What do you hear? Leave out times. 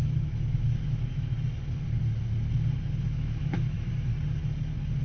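Military truck's diesel engine running at low revs, heard from inside the cab as the truck moves slowly: a steady low drone.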